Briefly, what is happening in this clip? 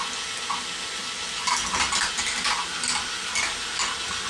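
Plastic balls of a K'nex ball machine rolling and clattering along plastic tracks and motor-driven lifts: many irregular small clicks and rattles over a steady whir.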